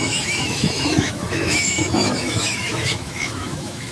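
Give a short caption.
A warthog squealing in distress, repeated high, wavering cries, while a leopard holds it by the head and neck, with short scuffling thuds underneath.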